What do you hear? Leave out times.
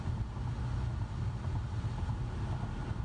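Steady road noise inside a moving car's cabin: a low rumble of engine and tyres on wet pavement, with a hiss of tyre spray above it.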